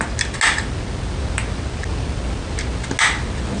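A few short, sharp clicks and taps, two of them louder, about half a second in and about three seconds in, from handling a hot glue gun and pressing a glued object down onto the floor of a wooden mold box.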